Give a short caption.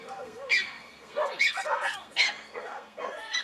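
A dog barking over and over in quick, excited runs while it works an agility course, with a couple of short pauses.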